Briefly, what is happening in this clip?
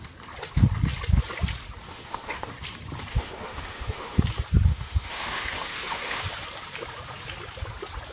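Water splashing and trickling as a bucket is dipped into a small river and lifted out.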